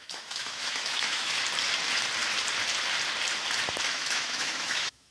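Theatre audience applauding: dense clapping that builds in quickly and stops abruptly about four and a half seconds in.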